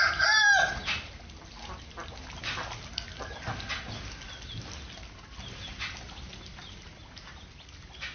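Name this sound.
farm animal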